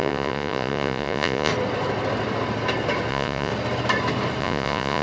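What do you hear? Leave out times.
Railroad speeder (track motorcar) running along the rails.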